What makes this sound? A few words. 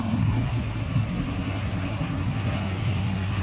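airplane engine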